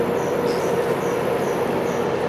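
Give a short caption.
Steady low hum.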